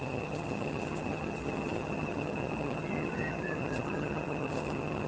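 Outdoor nature ambience: a steady high-pitched insect trill runs throughout over a low hiss, and a small bird gives a few short chirps about three seconds in.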